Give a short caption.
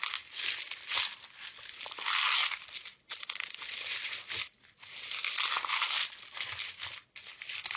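Glittery slime packed with small clear beads, squeezed and kneaded by hand, giving crunchy crackling in irregular bursts with short pauses between squeezes.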